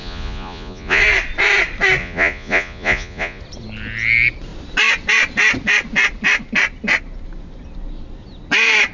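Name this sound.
duck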